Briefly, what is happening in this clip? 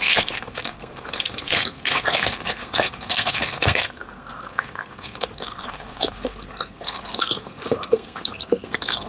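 Close-miked biting and chewing of pizza slices, quiet throughout: irregular crisp crackles of the crust, with soft wet chewing sounds and a few louder crunchy bites.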